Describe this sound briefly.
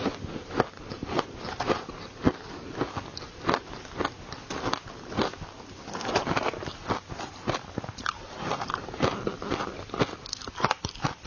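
Shaved ice with matcha powder being bitten and chewed: dense, irregular crunching with sharp cracks throughout.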